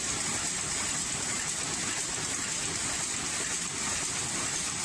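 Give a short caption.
Automatic tin-can seam welding line running: a steady, dense hiss with a metallic clatter and a strong high-pitched band, without pause.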